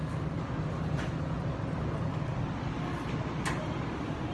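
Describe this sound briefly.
Steady low machine hum, with a few sharp clicks over it.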